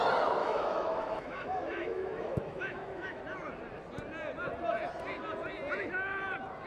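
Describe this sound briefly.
Live match sound from a football pitch: players shouting and calling to each other, with the sharp thud of the ball being kicked several times.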